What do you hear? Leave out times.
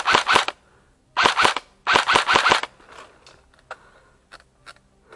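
Airsoft gun firing in short rapid bursts of sharp pops, about a dozen bursts of several shots each with a few single shots among them and brief pauses in between.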